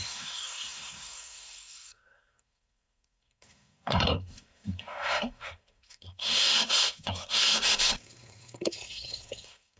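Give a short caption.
Craftsman rotary tool spinning down after being switched off.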